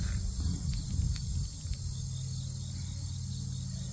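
Steady high-pitched chorus of late-summer insects, such as crickets, running through. A low rumble under it in the first couple of seconds, then a faint steady low hum.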